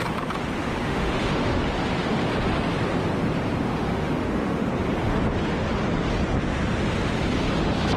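Whitewater rapids rushing and crashing right around a kayak, a loud, unbroken roar of churning water. It cuts off suddenly near the end.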